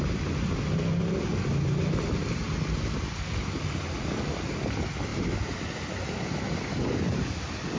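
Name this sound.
vehicle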